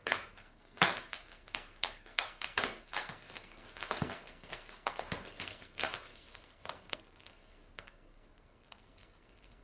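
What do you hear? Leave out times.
Plastic parcel wrapping crinkling and rustling as it is handled and pulled open by hand, in irregular spells of crackles with a couple of quieter pauses.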